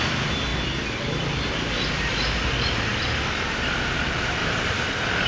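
Steady background rumble and hiss of distant road traffic, with a few faint short high chirps and a brief high tone near the end.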